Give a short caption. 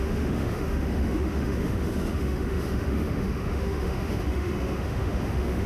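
Steady low rumble of a car driving along a highway, heard from inside the moving car.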